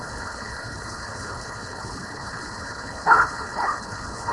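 Steady rain falling, with three short bird calls in quick succession near the end.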